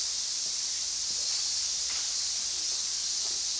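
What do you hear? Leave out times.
Cicadas calling in a steady high hiss, over a low steady rumble.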